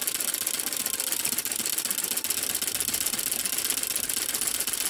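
Straight-stitch sewing machine running fast and steadily, its needle going up and down in rapid, even strokes while embroidering freehand.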